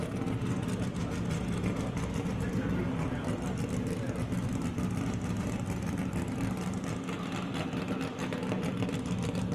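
Steady engine sound from cars running, heard over a busy outdoor background.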